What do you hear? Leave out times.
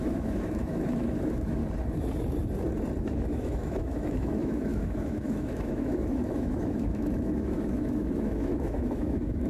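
Steady, loud riding noise from a moving bicycle: wind rushing over the camera microphone and tyres rolling on the paved path, continuous with no breaks.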